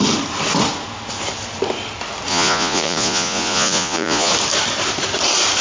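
Large cardboard shipping box being handled and its flaps pulled open: irregular rustling, scraping and knocks of cardboard.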